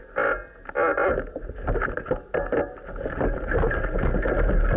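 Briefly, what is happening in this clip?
Riding noise from a bicycle ride: a steady rumble and rush of wind.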